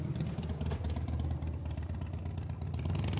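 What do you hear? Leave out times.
Road traffic: several motor vehicles pass close by one after another, each rising and fading away.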